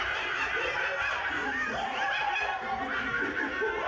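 A crowd of young children laughing and chattering all at once, many high voices overlapping without a break.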